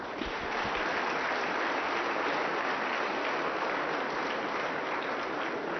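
Audience applauding: dense clapping that starts about a third of half a second in and then holds steady.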